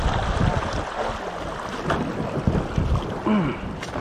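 Shallow stream water rushing and splashing over rocks in a riffle, with wind buffeting the microphone in low, uneven thumps.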